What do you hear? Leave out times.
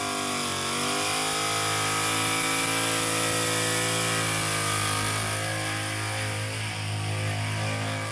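A burnout car's engine running hard at high revs.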